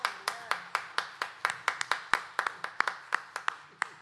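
Hands clapping in applause, a steady run of about four claps a second that stops shortly before the end.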